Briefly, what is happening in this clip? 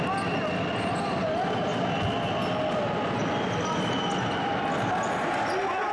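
Basketball game sound in a gym: a ball dribbling on a hardwood court, under continuous indistinct voices echoing in the large hall.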